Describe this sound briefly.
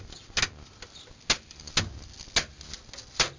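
Metal clinking and clicking as lug nuts are threaded and tightened onto a van's steel wheel.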